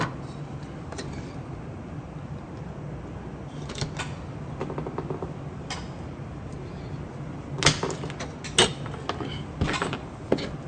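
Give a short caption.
Scattered clicks and taps of sprue cutters and a small plastic model part being handled on a workbench.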